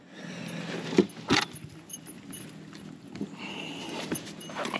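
Scattered clicks, knocks and light rattles of gear being handled on a bass-boat deck, right after a bass is landed, over a steady low hum.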